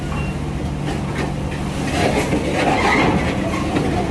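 Heavy diesel truck engine running steadily. From about two seconds in, a louder clanking and rattling with repeated knocks builds up as a truck carrying a rail wagon rolls aboard the ship.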